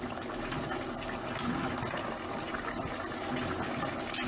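Liquid bubbling and seething in a cooking pan as a watery tomato base comes up to the boil, with one sharp clink about one and a half seconds in.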